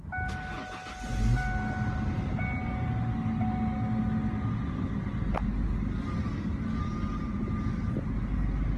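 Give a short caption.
A 1994–98 Ford Mustang's engine started by its push-button ignition.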